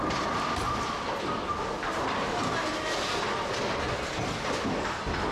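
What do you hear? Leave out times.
Bowling alley: a continuous rumble of bowling balls rolling along the lanes and through the ball return.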